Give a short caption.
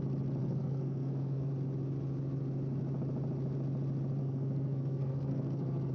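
Helicopter in steady flight heard from inside the cabin: a loud, constant drone with a strong low hum that does not change.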